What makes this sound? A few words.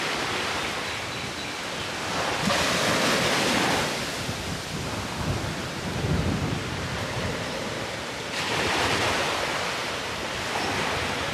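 ocean waves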